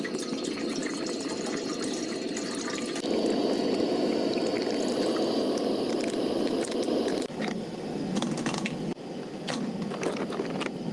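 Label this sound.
pouring water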